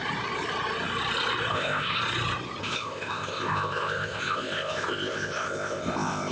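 Diesel engines of a tractor and a backhoe loader running steadily.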